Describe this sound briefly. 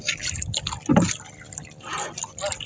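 Sea water splashing and dripping in irregular bursts as a wet fishing line is hauled in hand over hand over the side of a small wooden outrigger boat.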